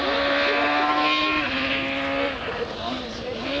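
Rally car engine running hard at high revs along a gravel special stage, heard from a distance. It holds one steady note for about two and a half seconds, then the note breaks off and the sound eases.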